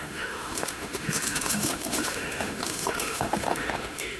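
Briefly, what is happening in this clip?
Scattered light clicks, taps and rustles of a small plastic toy figure and cardboard being handled, with a faint voice in the background.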